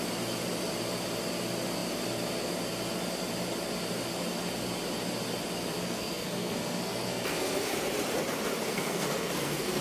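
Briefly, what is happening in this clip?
Ice-plant machinery running with a loud steady drone, a regular low pulsing and a thin high whine.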